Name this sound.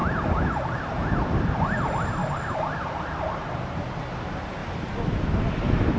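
siren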